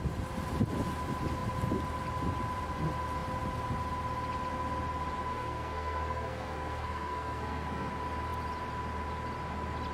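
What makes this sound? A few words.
crane engine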